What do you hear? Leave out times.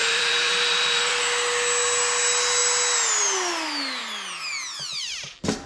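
Small electric motor of a Perf Angle tungsten sharpener running at a steady high speed while a 1.6 mm tungsten electrode is ground to a point on its diamond wheel.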